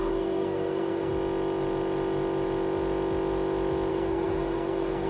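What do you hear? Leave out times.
Air compressor running steadily, a constant hum with a steady hiss over it, supplying air to a paint spray gun.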